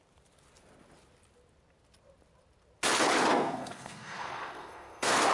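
Two shotgun shots about two seconds apart at ducks on a marsh pond. Each is a sharp report followed by a lingering echo that swells again about a second later.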